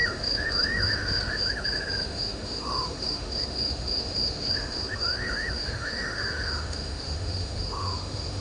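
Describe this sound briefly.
Night animal chorus: an insect trills steadily at a high pitch.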